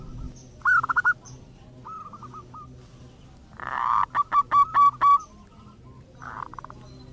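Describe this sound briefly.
Zebra dove (local perkutut) singing: repeated bursts of quick staccato cooing notes.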